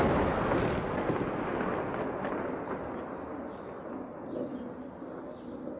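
Large explosion of a strike: a sudden blast at the start, then a long rolling rumble that slowly fades, with a few faint crackles.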